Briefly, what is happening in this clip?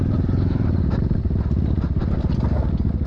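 Single-cylinder sport motorcycle engine running steadily under load on an off-road climb, with the tyres crunching and scraping over loose stones.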